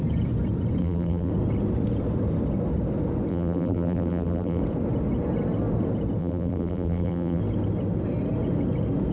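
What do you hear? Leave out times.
Cabin noise of a rear-engined jetliner rolling out on the runway after touchdown.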